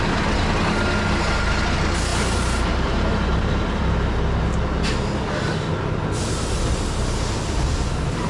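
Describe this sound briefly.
Semi truck's diesel engine running steadily while hauling a grain trailer.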